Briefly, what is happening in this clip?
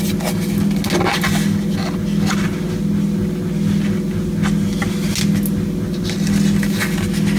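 Handling noise as a cardboard lighter gift box is opened and the lighter taken out: rubbing and rustling of card and fingers, with three sharp taps spread through, over a steady low hum.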